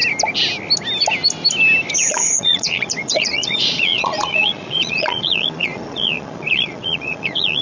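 Many birds chirping and twittering, with quick overlapping chirps that thin out over the second half.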